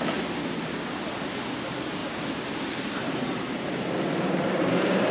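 Steady rain hiss, with a motor vehicle's engine growing louder from about three and a half seconds in, its pitch rising slightly.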